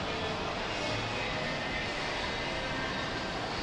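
Steady ambience of a large shopping-mall atrium: an even, continuous roar of noise with no distinct events.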